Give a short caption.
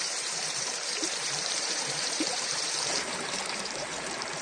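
A stream runs quietly behind a single sharp click and some low handling noise.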